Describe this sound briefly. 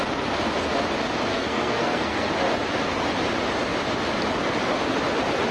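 Rough ocean surf breaking, a steady, unbroken rush of waves.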